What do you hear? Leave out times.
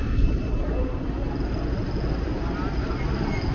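A whistle-like pitched tone slides up and back down.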